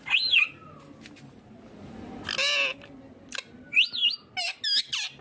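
Indian ringneck parakeets giving short, shrill calls that sweep up and down in pitch, one call a little under half a second in, a longer one about two and a half seconds in, then a quick run of several calls near the end.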